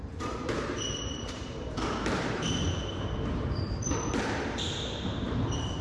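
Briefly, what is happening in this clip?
Squash rally: repeated sharp impacts of the ball off rackets and walls, mixed with short, high squeaks of court shoes on the wooden floor.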